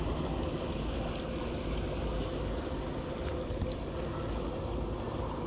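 Steady drone of a boat's outboard motor with wind on the microphone. A few faint clicks are heard while a small sheepshead is unhooked.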